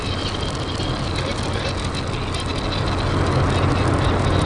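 Cabin sound of a Mahindra XUV500 driving on a rough gravel track: a steady low engine and road rumble, with small rattles and clicks from the stony surface. It grows a little louder about three seconds in.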